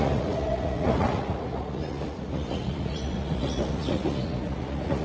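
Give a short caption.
SMRT MRT train pulling away along the elevated track, its traction motors whining in a slowly rising pitch as it gathers speed. Its wheels click sharply and repeatedly over rail joints and points.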